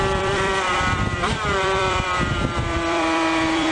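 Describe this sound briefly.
Yamaha TZ250 two-stroke twin racing engine at high revs, heard onboard: the pitch climbs repeatedly through the gears and drops as the throttle closes for corners, with wind noise.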